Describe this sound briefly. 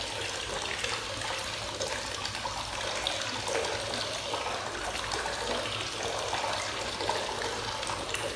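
Hot spring water spilling steadily over a notch in the rim of a wooden bathtub and splashing onto the tiled floor, the constant overflow of a free-flowing (kakenagashi) bath.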